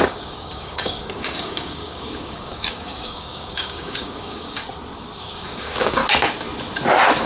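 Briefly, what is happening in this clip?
Loose metal brake hardware clicking as it is handled.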